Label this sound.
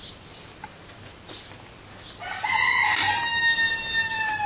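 rooster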